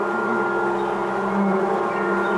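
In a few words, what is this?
bee swarm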